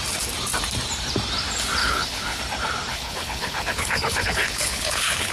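A dog panting in quick, regular breaths, most distinct in the last two seconds.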